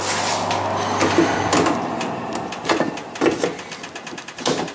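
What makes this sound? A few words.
oven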